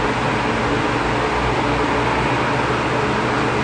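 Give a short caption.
Steady background hiss with a faint low hum, like a fan or room noise, unchanging throughout, with no distinct taps or other events.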